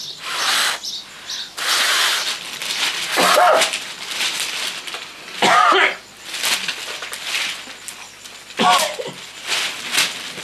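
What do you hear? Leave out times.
A piece of paper held taut against the lips and blown like a reed, giving a string of short raspy buzzing blasts. About seven blasts, some with a wavering pitched honk.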